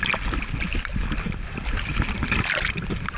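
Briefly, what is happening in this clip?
Running dog heard from a camera on its head: wind rumble and footfalls down the dock, a short lull in the air.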